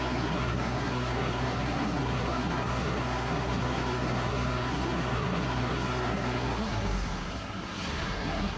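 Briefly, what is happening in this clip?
Diesel engine of a 3.5-ton forklift running steadily at a raised speed, with a low, even drone.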